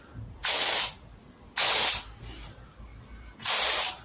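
Gravity-feed spray gun with a 1.8 mm nozzle (ANI) firing three short blasts of solvent, each a hiss of about half a second, with the air pressure turned down to about 20.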